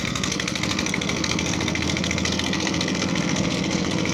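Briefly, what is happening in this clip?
Ghazi 16 hp single-cylinder diesel engine running steadily, driving a belt-driven water pump.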